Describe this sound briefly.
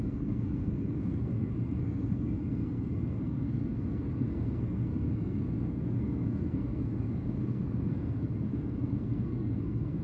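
Steady in-flight cabin noise of a Boeing 737-800 with CFM56-7B turbofans: a constant low rumble of engines and airflow over the fuselage.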